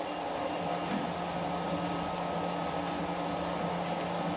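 Steady mechanical hum with a hiss and a faint high tone, as of an idle machine or cooling fan; nothing moves or strikes.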